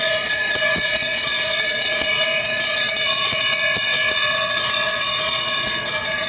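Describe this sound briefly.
Temple bells ringing continuously as a dense, steady wash of many ringing tones at one even loudness.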